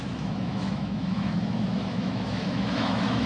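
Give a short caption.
A pack of hobby stock race cars running together on a dirt oval, their engines droning as a mass of overlapping pitches.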